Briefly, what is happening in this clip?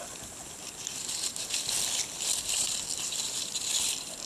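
Standard schnauzer puppy digging in grassy soil, its paws scraping at the dirt in irregular bursts, with a dog panting.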